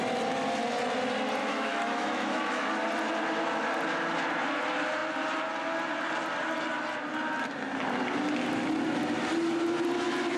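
A pack of US Legends race cars running hard, their four-cylinder Yamaha motorcycle engines making several engine notes that climb in pitch together. The sound dips briefly about seven and a half seconds in, then settles into a steadier, lower drone.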